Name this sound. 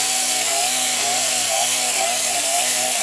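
chainsaw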